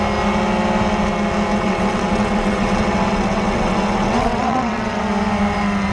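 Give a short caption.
Cheerson CX-20 quadcopter's electric motors and propellers humming steadily, heard from the camera on the drone itself.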